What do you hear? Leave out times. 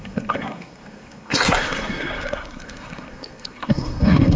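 Water splashing and sloshing as a speared snapper thrashes on the surface with the spear in it, in irregular bursts of splashes and knocks.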